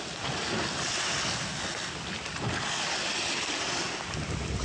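Water rushing and splashing along the bow of a jangada sailing through choppy sea. The spray hiss surges as waves break past, over wind buffeting the microphone, with one brief knock about two and a half seconds in.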